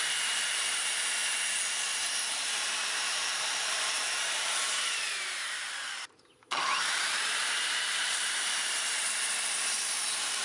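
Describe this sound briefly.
Parkside PZKS 2000 B2 sliding compound mitre saw running and cutting through a wooden board, its motor whine dipping under load.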